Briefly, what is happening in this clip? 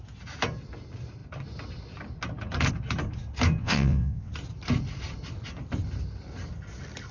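Metal clicks and knocks as aluminium solar racking rails and a splice bracket are fitted together by hand.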